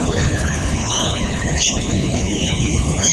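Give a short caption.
Aviary birds chirping.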